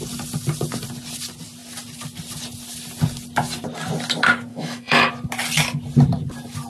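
A cleaning cloth rubs faintly around a bathroom sink basin. Then come several sharp knocks of hard objects on the countertop, the loudest a single clack a little past halfway. A low steady hum runs underneath.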